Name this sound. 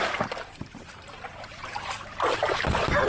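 water splashing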